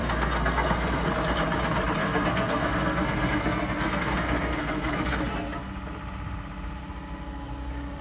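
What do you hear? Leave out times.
Liebherr R317 Litronic crawler excavator's diesel engine running.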